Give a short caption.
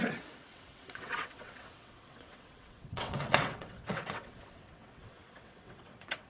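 Moulded plastic beehive parts of an Apimaye Thermo Hive knocking and scraping as a queen excluder and a hive box are set down onto the stacked boxes. The knocks are short and scattered.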